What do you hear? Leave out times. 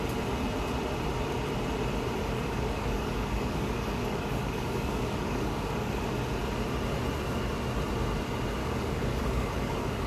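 Automatic instant-ramen cooker running while a bowl of ramen cooks on its induction plate: a steady electrical hum with fan noise.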